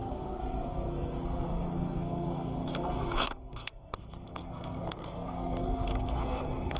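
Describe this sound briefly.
Motor traffic on a town street: vehicle engines running with a steady low hum.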